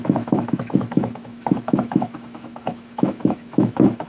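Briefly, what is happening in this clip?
Small natural sponge dabbing paint onto a stretched canvas.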